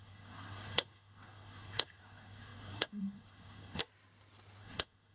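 Relays on an eight-channel relay board clicking in turn, a sharp click about once a second, six in all, as a script steps through them, switching each lamp on for a second.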